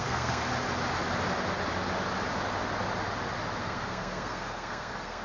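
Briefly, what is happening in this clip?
Road traffic on a wet, snow-covered road.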